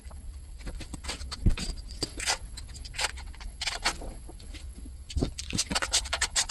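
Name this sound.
power tool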